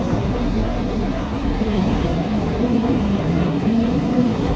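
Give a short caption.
Diesel freight locomotive engine running with a steady low drone and hum.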